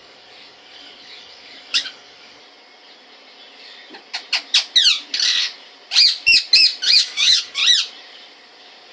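Indian ringneck parakeet calling loudly: one short squawk about one and a half seconds in, then from about halfway a quick run of about a dozen sharp squawks, each sliding in pitch.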